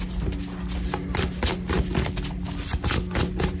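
A deck of tarot cards being shuffled by hand: a run of irregular, quick card snaps over a faint steady low hum.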